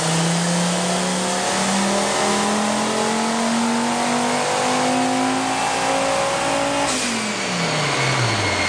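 Turbocharged VW 07K 2.5-litre five-cylinder engine making a full-throttle pull on a chassis dyno, its pitch climbing steadily on about 10 psi of wastegate boost up to 6,000 rpm. About seven seconds in the throttle closes, the sound changes abruptly, and the revs fall away.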